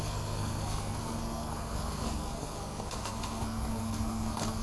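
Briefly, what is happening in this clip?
Motorboat engine idling steadily with a low hum, with a few sharp knocks and clicks from the canopy frame and fittings being handled on board.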